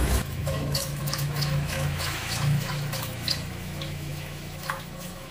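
Wire whisk stirring a gelatin and sugar mixture in water in a pot: liquid swishing with scattered light ticks of the whisk wires, growing fainter toward the end.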